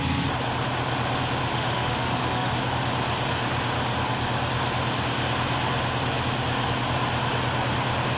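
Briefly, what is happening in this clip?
Heavy machinery engine running steadily with a low drone.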